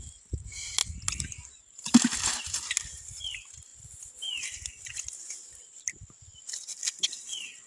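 A cast net and its catch of cari being handled on wet sand: crackly rustling in two stretches, about one and a half seconds in and again near the end. Over it, a short high falling chirp comes several times from an animal.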